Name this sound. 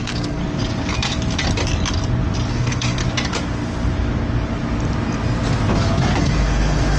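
street ambience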